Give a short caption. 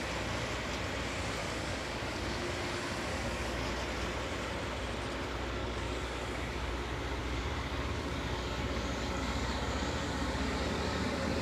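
Loram rail grinder train passing, its diesel engines running under a harsh, hissing grinding noise from the stones working the rail.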